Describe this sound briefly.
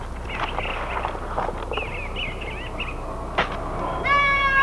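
A cat meowing.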